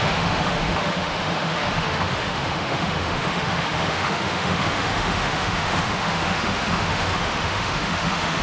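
Water rushing steadily over a small weir in a stream: a constant white-water splash.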